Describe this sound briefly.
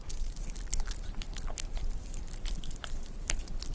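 White Pomeranian biting and chewing a piece of cooked beef held out to it, close to the microphone: a steady run of quick, sharp chomps and clicks.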